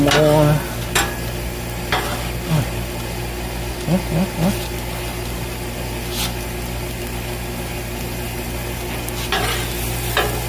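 Burger patties and buns sizzling steadily on a Blackstone propane flat-top griddle. A metal spatula clicks and scrapes on the steel cooktop several times as buns are lifted, loudest about half a second in.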